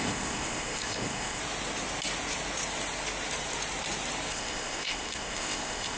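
A metal spoon clicking a few times against a ceramic bowl while cireng is stirred in its broth, the sharpest click about two seconds in, over a steady faint hiss.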